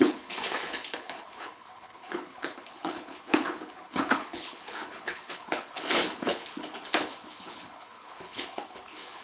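Irregular rustling, scraping and light knocks from a wire being threaded through holes in a plastic box lined with reflective insulation, and from the box being handled. A sharp knock comes just after the start, and a denser cluster of handling noise comes about five and a half seconds in.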